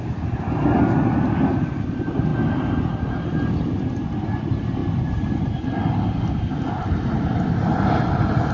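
An aircraft passing overhead: a steady low rumble that grows louder about half a second in, with a faint whine slowly falling in pitch.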